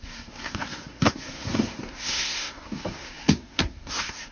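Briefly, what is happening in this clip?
A packed life raft in its soft valise being pulled out and handled: the bag's fabric rustles and swishes.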